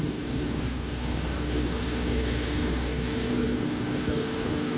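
Jet aircraft noise on an airport apron: a steady drone with a high, even whine, growing louder over the first two seconds and then holding.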